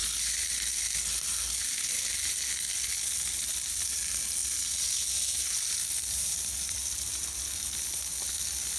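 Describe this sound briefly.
Meat sizzling faintly in a frying pan over a small wood-fired camp stove.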